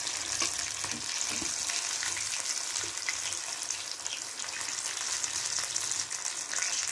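Breaded fish fingers deep-frying in hot oil: a steady sizzle with scattered small crackles.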